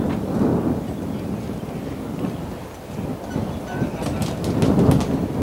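Hushed outdoor golf gallery with a low wind rumble on the microphone while a short putt is lined up. A few faint clicks come near the end.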